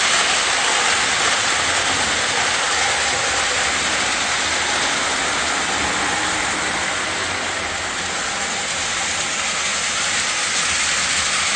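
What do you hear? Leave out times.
Lionel O-27 model trains running on three-rail tinplate track: a steady rumble of metal wheels on rail with motor hum.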